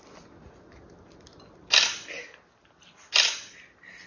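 A poodle eating cake from a plate on the floor, with faint chewing and licking, broken by two sudden sharp noisy sounds about a second and a half apart, the loudest things heard.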